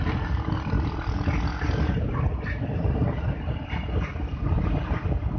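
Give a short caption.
Wind rushing over the microphone of a moving Honda CD 70 motorcycle, with its small single-cylinder engine running underneath.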